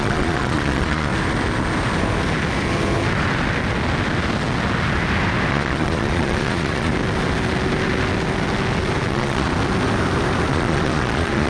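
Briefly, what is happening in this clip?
Kawasaki Ninja ZX-10R's inline-four engine running steadily at highway speed under a loud, even rush of wind and road noise, its note edging slowly higher.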